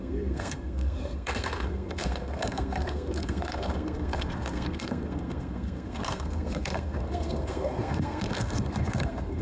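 Irregular small clicks and taps from a laptop motherboard and its plastic housing being handled, with two sharper knocks a little past the middle.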